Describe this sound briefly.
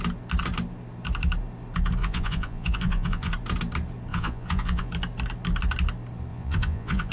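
Computer keyboard being typed on in quick bursts of key clicks, with short pauses between them.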